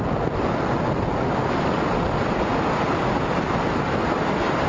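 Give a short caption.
Wind rushing over an onboard camera on an HK Bixler RC glider in flight, with the whine of its electric motor. The whine slides slowly lower in pitch.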